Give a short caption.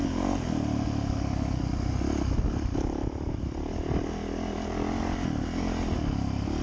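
Yamaha YZ450F dirt bike's single-cylinder four-stroke engine running under way, revving up and down.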